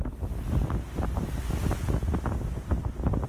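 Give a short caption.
Strong wind buffeting the microphone on a car ferry's open deck, in irregular gusts over a steady rush of the sea.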